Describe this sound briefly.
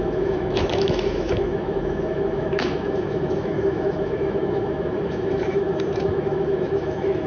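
Handling a plastic lotion bottle and a zipped make-up pouch: a few sharp plastic clicks and light rustles.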